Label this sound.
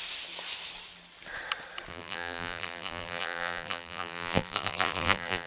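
rustling brush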